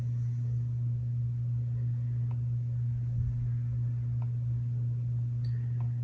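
Steady low electrical hum with a few faint, short clicks spaced out over a few seconds.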